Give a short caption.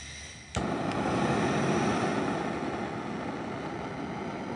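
Handheld butane gas torch: a few sharp igniter clicks and a rising gas hiss.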